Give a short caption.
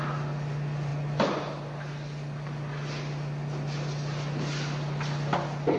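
Aikido practitioners hitting the mat during throws.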